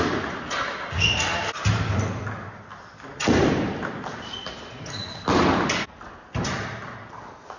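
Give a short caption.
Table tennis rally: the ball knocking off bats and table in a string of sharp clicks, with a few brief high squeaks between them.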